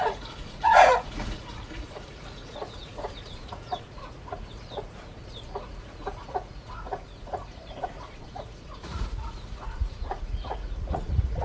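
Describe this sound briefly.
Chickens clucking on and off.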